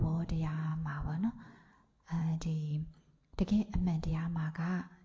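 Only speech: a woman talking into a handheld microphone in short phrases, with two brief pauses.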